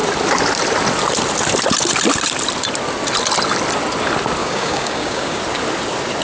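Water splashing and sloshing as a hooked trout thrashes at the surface of the pond, in irregular bursts loudest about one and a half to two and a half seconds in, then settling.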